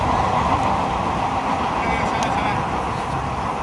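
Ambience of a soccer match in play: distant players' voices over a steady rushing background noise.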